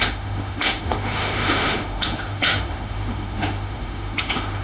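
Steel ring spanner clicking and scraping against the bolt heads of a cast-iron ratchet-housing cover as the cover bolts are done up: two sharp metallic clicks, about a second in and again near the middle, with a soft scrape between and a few lighter taps.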